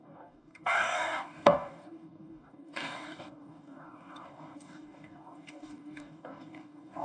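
Close-up mouth sounds of a person drinking and eating: a loud wet gulp, a sharp crack just after it, another gulp about two seconds later, then scattered small chewing clicks, all over a low steady hum.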